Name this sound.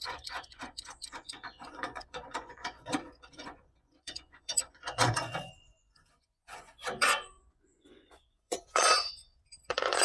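ratchet wrench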